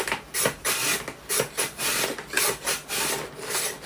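A carrot being julienned on a wooden mandoline: rasping back-and-forth strokes about twice a second as the blade cuts it into matchsticks.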